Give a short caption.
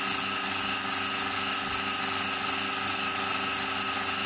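Milking machine running while a cow is milked: its vacuum pump drones steadily.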